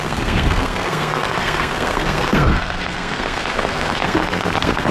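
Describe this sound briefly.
Rain falling steadily: a dense hiss of drops striking surfaces.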